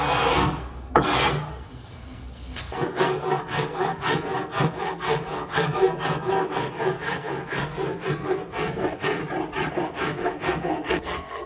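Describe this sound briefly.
Hand-shaping an ash tiller: quick back-and-forth strokes of a hand tool rubbing on the wood.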